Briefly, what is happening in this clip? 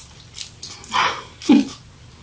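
Foil and paper food wrappers crinkling and rustling in repeated bursts.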